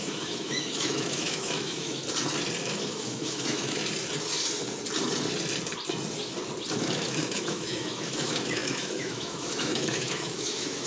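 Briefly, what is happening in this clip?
Hand-milking a cow: streams of milk squirted from the teats into the foamy milk in a metal bucket, a steady run of liquid filling sounds.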